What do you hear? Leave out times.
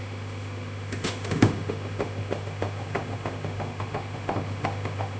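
Hand screwdriver driving 12 mm flathead wood screws through a small fan into its 3D-printed ABS support. A few faint clicks come first.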